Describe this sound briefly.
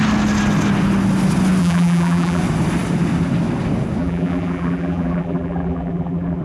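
Jet engines of a landing Bombardier Global business jet passing close by.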